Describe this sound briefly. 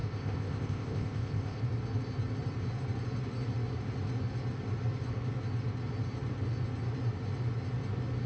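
Gas furnace firing with only its draft inducer blower and burners running: a steady hum and rush with the main circulating blower still off and the duct blocked, so heat is building toward the high-limit cutout.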